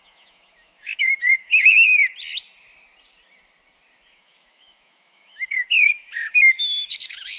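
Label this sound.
bird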